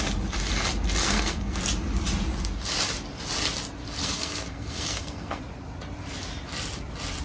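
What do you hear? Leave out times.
Gloved hands working wet hair dye through curly hair bundles on a plastic sheet.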